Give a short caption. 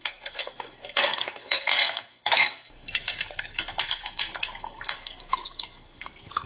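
Ice cubes clinking into a glass tumbler.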